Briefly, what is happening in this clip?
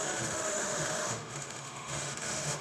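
Vertical bandsaw cutting aluminum sheet: a steady rasping hiss of the blade in the metal over the saw motor's hum.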